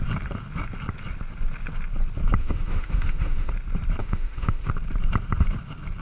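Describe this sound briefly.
Mountain bike riding fast over a rough grassy trail: wind rumbling on the handlebar camera's microphone, with the bike rattling and clattering over bumps in sharp clusters of knocks.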